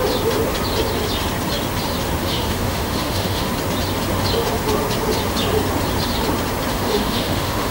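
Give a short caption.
Birds chirping in many short, high calls all through, with a dove's low coo now and then, over a faint steady background hum.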